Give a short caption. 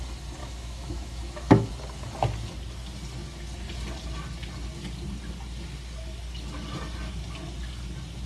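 Baby Virginia opossum chewing a piece of fruit.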